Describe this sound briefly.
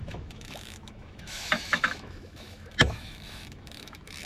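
Big-game fishing reel being worked against a fish, with mechanical ratcheting and gear sounds, over the steady low rumble of the boat's engine.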